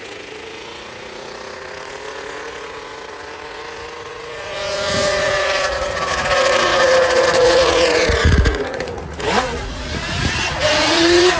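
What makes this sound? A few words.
ATV engine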